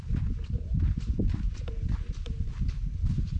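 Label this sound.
footsteps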